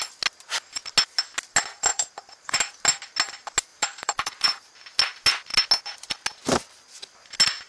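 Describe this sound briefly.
Claw hammer tapping lightly and rapidly on a cast-iron Civil War artillery shell, chipping off rust and encrustation.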